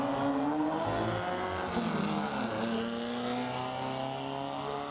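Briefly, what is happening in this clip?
VW Beetle drag car's engine at full throttle as it launches down the drag strip.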